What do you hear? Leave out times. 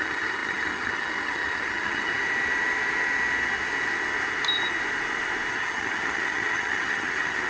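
Steady hiss with a faint, even high whine underneath.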